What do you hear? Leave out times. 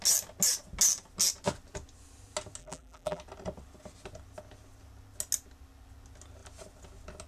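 Hands handling a xenon headlamp ballast module on a wooden bench: light clicks and taps.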